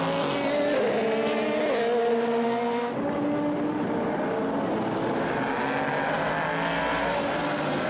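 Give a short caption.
Prototype race cars (LMP2 and LMP3) running flat out on a soaking wet circuit. Their engines climb in pitch through the gears and drop back at each upshift as the cars pass.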